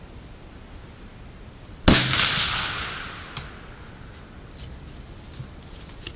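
A single shot from a Ruger American bolt-action rifle in .308 Winchester, the report echoing and dying away over about a second and a half. A few light clicks follow as the bolt is worked.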